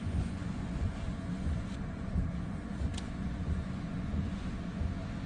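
Chinese diesel air heater running at a low setting, a steady low hum from its fan and burner. Two faint ticks come in the middle, with some light rustling of a sleeping bag near the start.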